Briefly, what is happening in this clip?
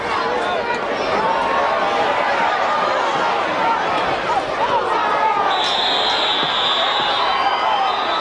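Football crowd in the stands yelling and cheering during a play, many voices at once.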